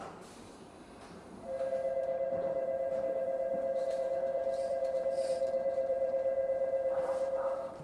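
Station platform departure bell sounding one steady two-note tone for about six seconds, starting about two seconds in and cutting off just before the end: the signal that the train is about to depart.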